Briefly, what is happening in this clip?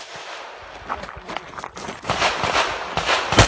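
Semi-automatic pistol fire during a practical-shooting stage: sharp shots, often in quick pairs, in irregular strings with short gaps as the shooter moves between positions.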